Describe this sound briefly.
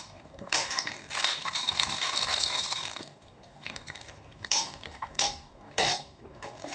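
Close-miked eating and drinking sounds.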